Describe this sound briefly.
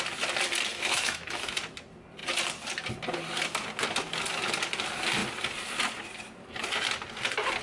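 Tissue paper crinkling and rustling as it is torn open and unfolded from around a stack of folded clothes in a cardboard box. The rustling comes in a dense, crackly run with two short lulls.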